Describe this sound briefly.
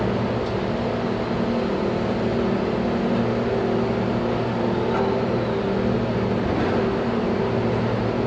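A steady low mechanical hum made up of several constant tones.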